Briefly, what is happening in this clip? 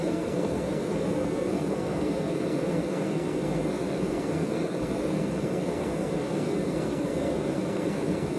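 Gas forge with two burners running: a steady, even rush of burning gas with no change in level.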